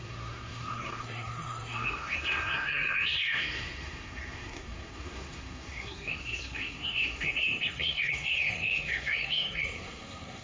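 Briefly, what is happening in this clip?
Small songbirds singing and calling in short separate phrases, including fast runs of chirps and a series of repeated looping notes.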